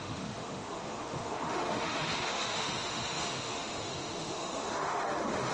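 Ocean surf breaking and washing in foam around a microphone at water level; a louder rush comes about five seconds in as a wave breaks and splashes right against it.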